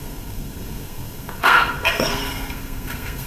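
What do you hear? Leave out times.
A few small plastic clicks and taps as a Pinlock anti-fog insert lens is flexed and seated onto the pins of a motorcycle helmet visor.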